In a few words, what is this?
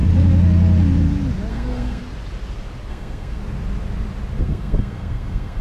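wind noise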